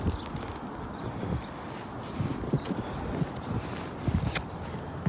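Snow being scooped and brushed away by hand from a compost bin lid: scattered soft crunches and thumps, a few in quick pairs, over a faint steady hiss.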